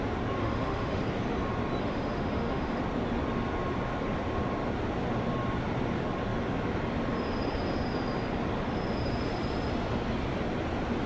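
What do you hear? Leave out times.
Jet airliner engines running: a steady roar with a faint high whine over it.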